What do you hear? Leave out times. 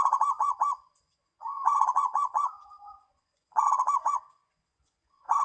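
Zebra dove (perkutut) cooing.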